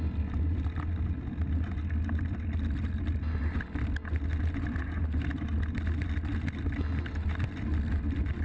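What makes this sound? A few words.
motorcycle engine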